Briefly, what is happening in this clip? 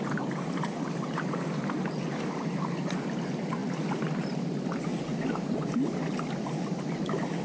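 Harbour water lapping steadily against the rocky shore.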